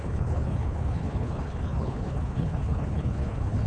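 Outdoor ambience: a steady low background rumble with a few faint, short bird chirps.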